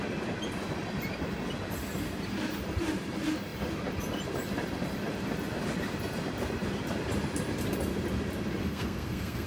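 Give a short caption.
Freight train of tank cars rolling past close by, a steady rumble and clatter of steel wheels on the rails.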